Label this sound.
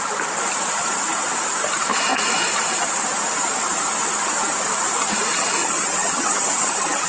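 insects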